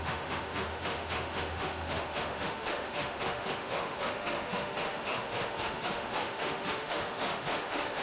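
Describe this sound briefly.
Narrow-gauge steam locomotive approaching.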